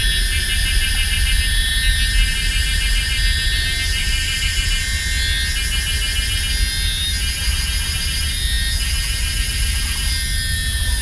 Mínyì Road, Wugu District, New Taipei City - In the woods
New Taipei City, Taiwan, 3 July 2012